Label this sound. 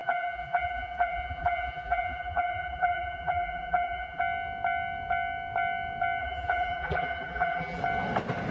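train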